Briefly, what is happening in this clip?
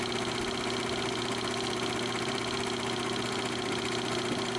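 Film projector running: a rapid, even mechanical clatter over a steady motor hum.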